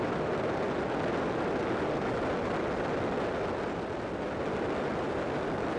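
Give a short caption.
A massed fireworks barrage from a skyscraper's facade: many shells bursting at once in a dense, steady wash of bangs and crackle.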